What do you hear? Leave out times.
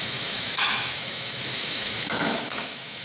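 Beef cubes, onion and carrot sizzling steadily in a wok over a gas flame.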